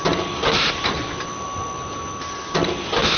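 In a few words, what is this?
bag-making machine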